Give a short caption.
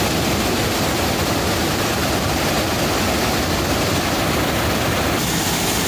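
Waterfall rushing steadily.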